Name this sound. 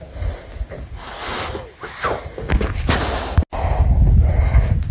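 breathing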